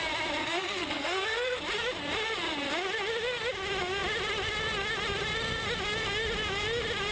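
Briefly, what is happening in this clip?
Traxxas T-Maxx RC truck's small nitro (glow-fuel two-stroke) engine screaming at high revs as the truck is driven over rough grass.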